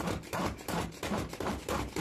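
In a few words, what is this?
food chopper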